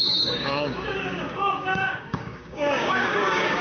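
Referee's whistle blast, about half a second, at the start; then, about two seconds in, a free kick struck: a thud of boot on ball and a second thud close after. Spectators talking throughout.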